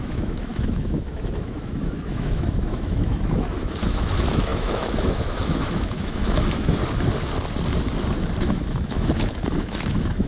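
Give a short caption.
Wind rushing over the microphone mixed with the steady scrape and rumble of a sledge's metal runners sliding fast over packed snow.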